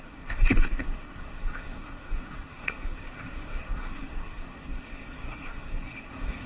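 Shimano Nasci 2500 spinning reel being cranked against a hooked fish on a light rod, with a faint, uneven whine from the reel over a low rumble. Handling knocks break in: a heavy thump about a second in and a sharp click near three seconds.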